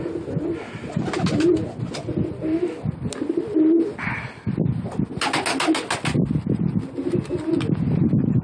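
Domestic pigeons cooing: repeated low, warbling coos through most of the stretch, with a quick run of sharp clicks about five seconds in.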